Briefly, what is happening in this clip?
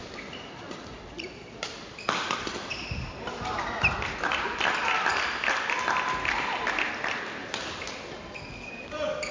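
Badminton play in a large sports hall: sharp racket strikes on the shuttlecock and players' shoes squeaking and tapping on the court floor, over voices and shouts echoing around the hall.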